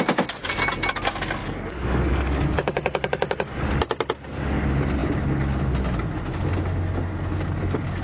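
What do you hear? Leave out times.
Bursts of belt-fed machine-gun fire from M249 and M240B machine guns mounted on Humvees, one burst after another with short gaps between.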